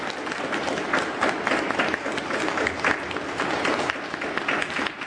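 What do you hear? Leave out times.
A small audience applauding: dense, steady clapping.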